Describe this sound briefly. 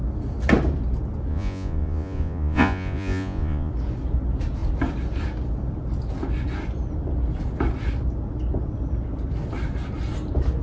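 Knife cutting smoked brisket point into cubes on a wooden cutting board: irregular faint knocks and scrapes of the blade against the board.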